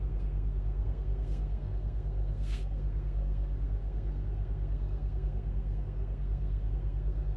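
A steady low mechanical hum with a fast, even throb, with two brief hisses about one and two and a half seconds in.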